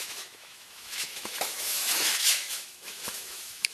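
Handling and movement noise from a handheld camera being carried: a hissy rustling that swells and fades, with a few light taps.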